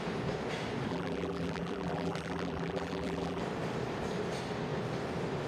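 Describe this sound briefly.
New York City subway train moving through the station: a steady rumble of steel wheels on the rails, with repeated clacks as the wheels cross rail joints.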